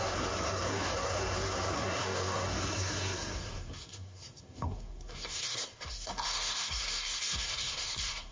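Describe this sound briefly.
Valve seats on a Toyota G16E cylinder head being cut.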